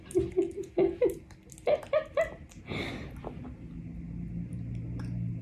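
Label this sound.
child laughter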